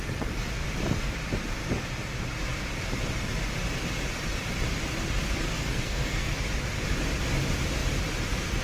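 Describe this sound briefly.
Road noise inside a moving car's cabin: tyres on a wet road and wind make a steady low rumble, with wind buffeting the microphone.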